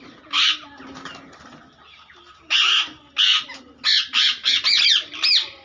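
Rose-ringed parakeets screeching during a squabble: one harsh call, then a rapid run of loud, shrill squawks from about three seconds in until near the end.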